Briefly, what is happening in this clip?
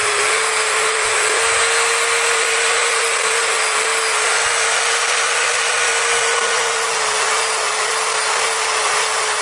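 CK Worldwide Turbo-Sharp X diamond-wheel tungsten grinder switched on and running with a steady whine while a tungsten electrode is spun against the wheel to sharpen its point.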